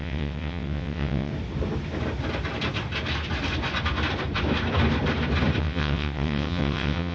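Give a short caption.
Automatic car wash heard from inside the car: brushes and water spray rumbling and swishing steadily over the body and glass.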